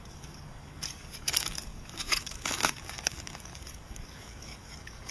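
Serrated hand digger cutting and scraping into damp forest soil and leaf litter: a handful of short crunches and scrapes between about one and three and a half seconds in.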